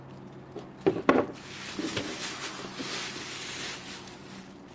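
Plastic sheeting rustling and crinkling as the skinned goat on its spit is handled on the table, with a couple of sharp knocks about a second in.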